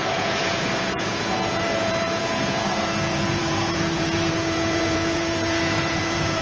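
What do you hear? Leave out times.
Steady industrial machine-shop noise from powered machinery: a dense running hum with several steady tones, and short higher tones at varying pitches coming and going.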